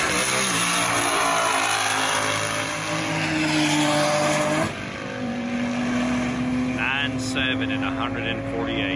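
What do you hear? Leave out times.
Twin-turbocharged Mustang GT making a drag-strip pass: the engine pulls hard at full throttle, its pitch climbing and dropping back with each upshift.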